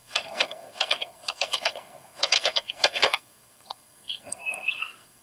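Typing a password on a computer keyboard: quick key clicks in two runs over about three seconds, then a single sharper click near the end.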